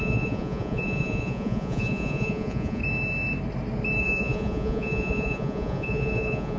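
A heavy machine's backup alarm beeping steadily, one high beep about every second, over a machine engine running steadily.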